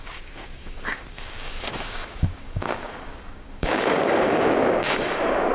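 Blackbox Vogelschreck bomb tube firing: sharp cracks about two and three seconds in, then a much louder salute bang in the air just before four seconds, rolling on as about two seconds of echo.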